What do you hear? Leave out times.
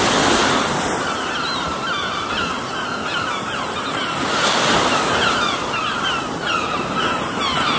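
Ocean surf: waves breaking and washing in steadily.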